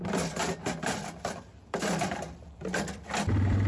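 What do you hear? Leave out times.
Hard plastic bottles knocking and clattering against the calf hutches' metal gates and holders as they are pulled off.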